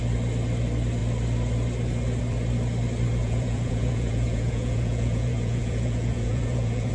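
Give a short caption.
Aquarium pump humming steadily: a low, even electric buzz with a faint hiss over it.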